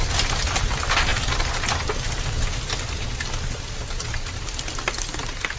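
Dense crackling and popping over a steady low rumble, slowly fading.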